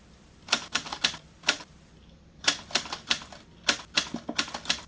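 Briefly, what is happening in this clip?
Manual typewriter typing.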